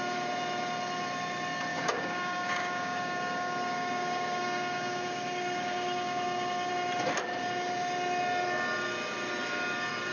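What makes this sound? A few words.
surface grinder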